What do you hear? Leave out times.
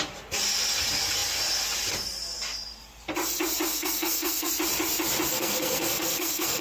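Tire-changer machine running while a tire is mounted on a rim.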